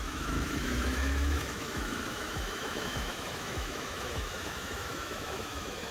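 Sport motorcycle riding along, its engine running under a steady rumble of road and wind noise; the engine note swells and rises briefly about half a second in.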